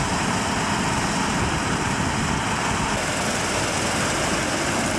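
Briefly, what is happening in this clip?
New Holland CR8.80 combine harvester and a Fendt Vario tractor with its grain wagon running together while harvesting: a loud, steady machine drone.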